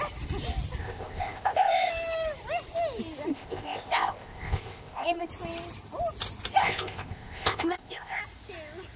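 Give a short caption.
Girls' high-pitched voices calling out, with a few thumps from bouncing on the trampoline mat.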